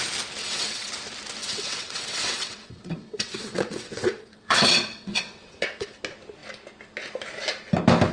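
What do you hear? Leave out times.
Kitchen clatter of dishes and cutlery being handled.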